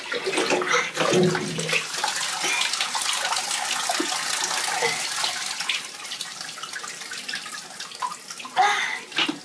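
Water pouring from a plastic toy watering can into a bath-toy water wheel's funnel and trickling and splashing down into the bathwater, tapering off about six or six and a half seconds in.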